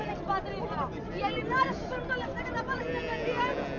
Athens. Protesters taking nationalists to task - 06.05.2010
Περιφέρεια Αττικής, Ελλάδα, European Union